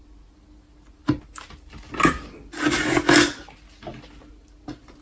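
Small clicks and knocks of tools and wired parts being handled on a workbench during guitar-wiring soldering, with a short scraping rustle in the middle, over a faint steady hum.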